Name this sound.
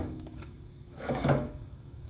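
frying pan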